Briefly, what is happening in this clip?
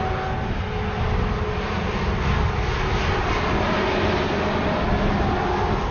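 Case IH 8250 combines driving past one after another on a dirt road, their diesel engines running with a steady, loud drone.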